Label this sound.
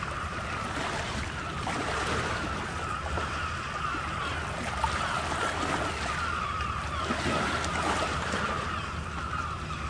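ocean waves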